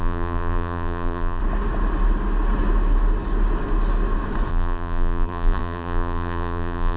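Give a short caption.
A motor vehicle running steadily on the move, with a heavy low rumble throughout.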